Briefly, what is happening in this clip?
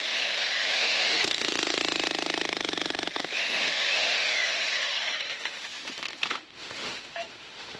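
A VEVOR 110-volt electric demolition jackhammer hammering its bit into hard rock, loud and continuous, the hammering heavier in spells as the operator bears down on it: the harder it is pushed, the harder it hammers.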